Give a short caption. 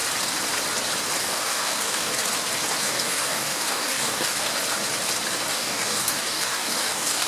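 Steady rain falling: an even hiss with a few scattered, sharper single drop ticks.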